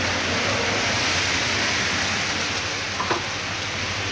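Heavy rain pouring down onto a flooded street: a dense, steady hiss of downpour and running water.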